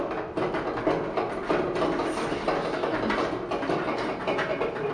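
Toilet paper being pulled hand over hand from a stainless steel jumbo-roll dispenser: a continuous rapid clatter of the roll knocking in the metal housing, with paper rustling.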